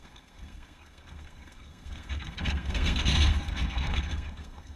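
Mountain bike rolling off over loose gravel: tyres crunching and the rear freewheel hub ticking, over a steady low rumble of wind on the microphone. The rolling noise swells and is loudest around two and a half to four and a half seconds in.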